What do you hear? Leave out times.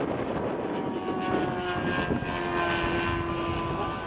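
Engine of a radio-controlled model airplane flying overhead.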